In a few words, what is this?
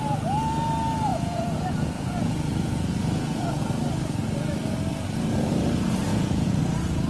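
motorcycle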